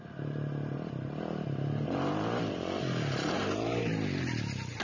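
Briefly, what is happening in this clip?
Motorcycle engine revving hard.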